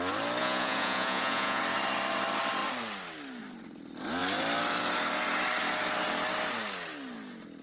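Small petrol engine of a handheld tea harvesting machine, revved up twice as the blade shears across the tea bushes. Each time it holds at high speed for about two and a half seconds, then its pitch falls back to idle, where it runs near the end.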